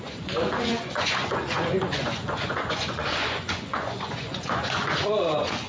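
A doubles table tennis rally: the ball clicks back and forth off the paddles and the table at an uneven pace, with voices in the background and one voice calling out near the end.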